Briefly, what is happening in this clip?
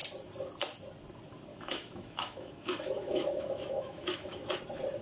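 A person chewing and eating stir-fried instant noodles close to the microphone, with many short, irregular wet mouth clicks and smacks. A steady low hum runs underneath.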